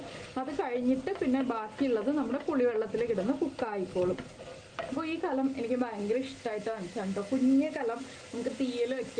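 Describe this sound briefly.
Sliced shallots, green chilli and curry leaves frying in oil in a clay pot, sizzling while a wooden spatula stirs and scrapes through them.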